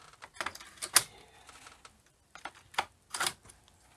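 Plastic needle butts and needles clicking on an LK150 plastic-bed knitting machine as they are pushed along the bed with a needle pusher: a handful of sharp clicks at irregular intervals, the loudest about a second in.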